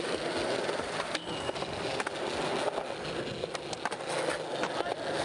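Skateboard wheels rolling over a smooth concrete skatepark surface: a steady rolling rumble with scattered sharp clicks.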